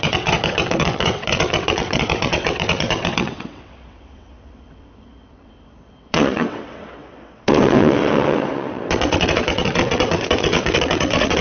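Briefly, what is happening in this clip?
Hot Shot 'Custer's Last Stand' 177-shot fireworks cake firing rapid-fire volleys of shots.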